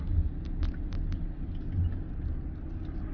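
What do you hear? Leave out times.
Engine hum and low road rumble inside the cabin of a car driving along, with a few brief knocks from bumps in the road.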